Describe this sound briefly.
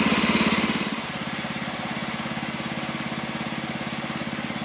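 Kohler gasoline engine of a Norwood LumberMate LM29 portable bandsaw mill running steadily as the mill saws a log.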